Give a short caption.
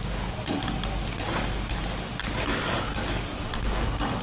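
Sparse clicking at a computer.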